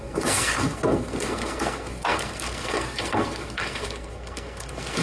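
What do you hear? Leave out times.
Cardboard box and plastic packaging being handled: a string of irregular rustles, scrapes and sharp knocks as parts are pulled out of the box.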